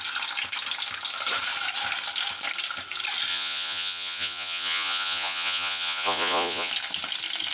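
Peeled, scored hard-boiled eggs sizzling and spattering in hot mustard oil in an aluminium pot as they are added one by one: a steady frying hiss with scattered sharp crackles.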